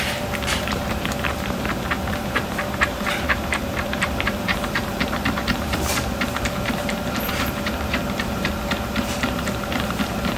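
A tabby kitten suckling milk from a nursing bottle: quick, regular wet sucking clicks, about four a second.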